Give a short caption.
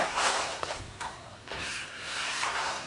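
Pages of a photobook printed on thick matte paper being turned one after another: a run of soft paper swishes and rustles.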